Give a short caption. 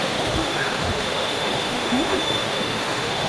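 Shallow river water flowing steadily over and around rocks, an even, unbroken rushing. A thin, faint high tone runs steadily underneath.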